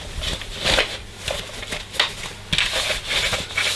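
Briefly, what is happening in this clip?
A cloth rubbing and rustling against the clear plastic bin of a Dyson V11 vacuum as it is wiped dry, with a few short clicks of the plastic being handled.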